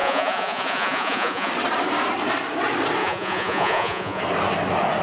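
Military fighter jet flying past overhead, its jet engine noise loud and steady.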